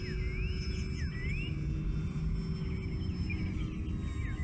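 Wind rumbling on the microphone, under a faint steady whine from the electric motor of a distant E-flite Air Tractor RC plane. Birds call over it with short rising chirps, several times.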